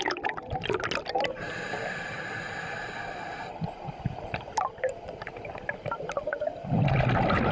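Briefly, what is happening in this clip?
Scuba diver breathing underwater through an open-circuit regulator.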